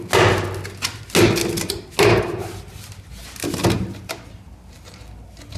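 Grey plastic sewer pipe fittings, fitted without their rubber seals, being pushed and knocked together in a trial assembly: four sharp knocks in the first two and a half seconds, then a few softer ones.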